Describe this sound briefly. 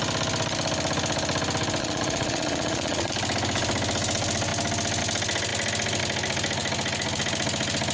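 Wilesco toy steam engine running steadily, its single cylinder giving a fast even chuffing over a hiss of steam. It is an old engine whose piston, the owner says, is worn.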